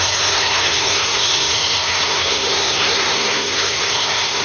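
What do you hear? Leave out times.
WLtoys V950 brushless flybarless RC helicopter in flight.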